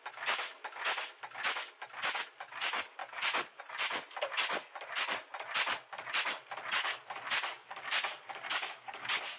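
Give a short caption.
An Ayase Seiki Model AS two-die, three-blow cold header running in production.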